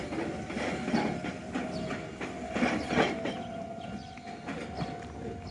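Kōnan Railway electric train running on the line: a steady motor whine with wheels clicking and knocking over the rail joints.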